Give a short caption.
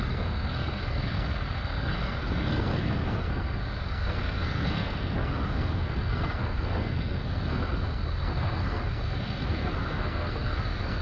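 Motorcycle riding at speed on a dirt road: steady engine drone under heavy wind noise on the microphone.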